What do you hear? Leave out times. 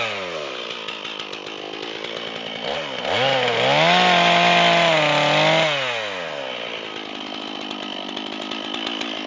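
Two-stroke chainsaw cutting a stump down low.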